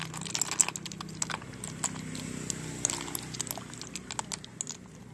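Wet snail shells clicking and clattering against one another as a hand stirs and scoops them in a basin of water, in irregular sharp clicks over a steady low hum.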